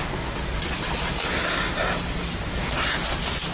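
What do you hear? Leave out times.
Wooden colored pencils and their cardboard box being handled: light scattered clicks and rustles.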